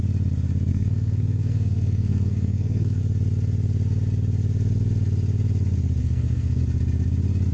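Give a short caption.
Side-by-side UTV engine idling steadily.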